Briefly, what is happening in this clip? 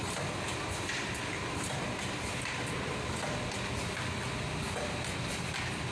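Automatic linear cartoning machine running.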